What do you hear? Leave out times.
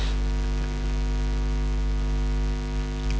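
Steady electrical mains hum picked up on the recording: a constant low buzz with a stack of overtones that does not change.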